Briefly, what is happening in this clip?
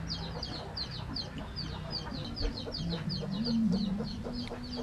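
Chickens clucking close by.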